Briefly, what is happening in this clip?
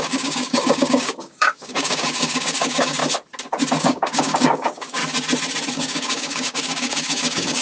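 Small brush scrubbing wood polish into the carved grooves of a teak panel.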